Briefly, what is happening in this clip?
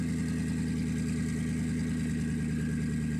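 Koenigsegg Regera's twin-turbo V8 idling steadily.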